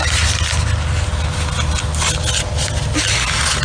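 Small cardboard box being handled and scratched with a ballpoint pen tip as a hole is worked into it: faint scattered scrapes and light clicks over a steady low rumble.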